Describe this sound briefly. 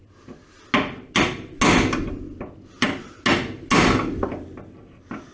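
Hammer blows on steel, knocking at a stuck bolt in an MGB front crossmember: six hard strikes in two sets of three, each ringing briefly.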